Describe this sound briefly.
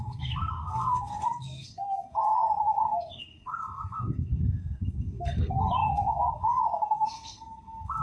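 Zebra dove (perkutut) singing: a rhythmic run of repeated cooing phrases, several of them fast rolling trills, with faint high chirps of small birds in the background.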